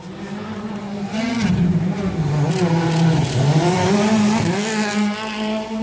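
Rally car engine revving, its pitch rising and dipping again and again as it works through the gears, growing louder about one and a half seconds in.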